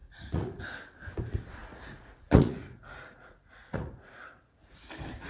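Dull hollow thumps of an inflated latex balloon being batted by hand, one much louder thump about two and a half seconds in.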